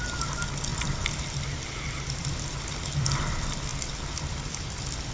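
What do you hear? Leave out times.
Muffled underwater water noise heard through a Waterwolf camera's housing as it is towed on a fishing line: a low rumble that swells and fades, with faint scattered ticks and crackles.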